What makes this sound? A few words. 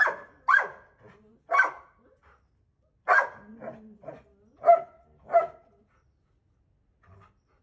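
puppy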